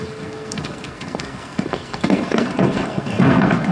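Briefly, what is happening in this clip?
A show-jumping horse cantering on a sand arena, its hoofbeats coming as scattered soft thuds.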